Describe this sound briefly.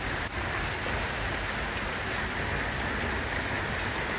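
Steady rain falling on the ground and surfaces, an even, unbroken hiss.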